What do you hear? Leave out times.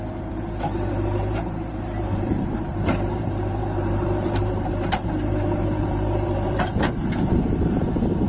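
JCB 3DX backhoe loader's diesel engine running steadily while the rear backhoe digs soil.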